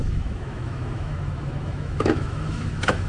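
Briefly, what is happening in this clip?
A few sharp plastic clicks and knocks as the food processor's lid and pusher are worked over pieces of soy-protein 'ribs', over a steady low rumble.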